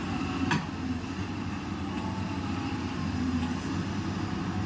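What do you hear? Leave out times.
Komatsu PC200 crawler excavator's diesel engine running steadily under load as the machine travels on its steel tracks, with a few sharp metallic clanks.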